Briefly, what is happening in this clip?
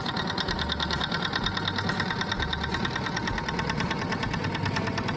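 Small motor boat's engine running steadily while the boat is under way, an even, rapid chugging with no change in pace.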